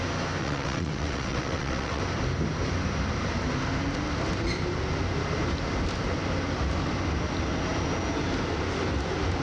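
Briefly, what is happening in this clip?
Inside an R68 subway car at a station platform, its equipment humming.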